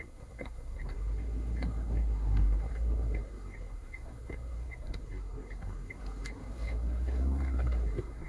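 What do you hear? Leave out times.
Car driving at low speed, heard from inside the cabin: engine and road rumble swelling and easing with speed.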